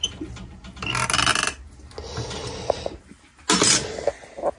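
Metal hand tools handled on a steel workbench: a short scraping rasp about half a second in, then a sharp metallic clink about three and a half seconds in.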